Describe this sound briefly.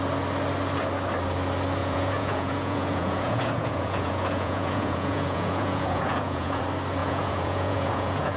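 Komatsu six-cylinder turbo diesel engine of a 1990 Komatsu PC400LC-3 excavator running under load as the machine swings and digs, with hydraulic whine.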